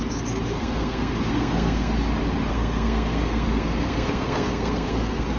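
City street background noise: a steady low rumble with an even wash of sound over it and no sudden events.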